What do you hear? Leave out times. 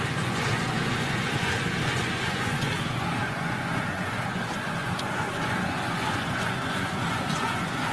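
Small ride train running steadily along its track: even engine and wheel noise with no pauses.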